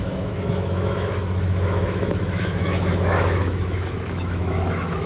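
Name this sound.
engine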